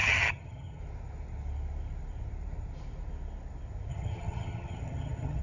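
A loud hiss-like noise cuts off abruptly under half a second in, leaving a steady low rumble or hum.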